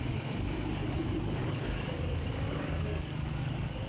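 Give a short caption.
Banh xeo batter frying in a wide metal pan, a steady sizzle over a constant low rumble.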